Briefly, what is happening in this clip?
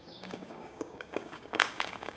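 A sheet of paper being folded and creased by hand, crinkling with irregular sharp clicks.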